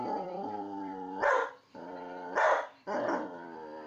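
A dog "talking": long, drawn-out vocal tones that slide in pitch. Two sharp barks about a second apart break them and are the loudest sounds.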